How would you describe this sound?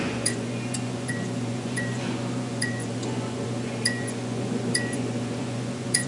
Sound effects > Other mechanisms, engines, machines
Lights Flickering and Distant Machinery
Lights flickering in hallway with distant thuds and machinery Sound is my own, recorded on an iPhone 12